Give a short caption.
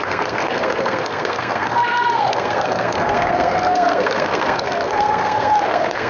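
Audience applauding steadily.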